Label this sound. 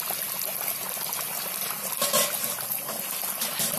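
frying oil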